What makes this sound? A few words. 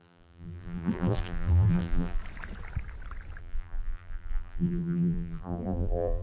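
stomach rumble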